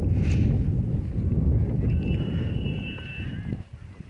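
Footsteps walking on a paved path, heard as a low, uneven thudding rumble through a phone microphone.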